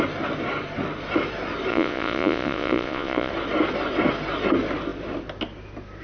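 A quick, uneven series of mechanical clicks and clatter, about two knocks a second, as something is worked by hand. It thins out to a few scattered clicks near the end.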